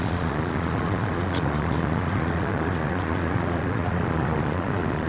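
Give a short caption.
Steady outdoor traffic rumble with no speech.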